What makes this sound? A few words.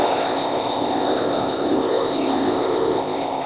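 jigsaw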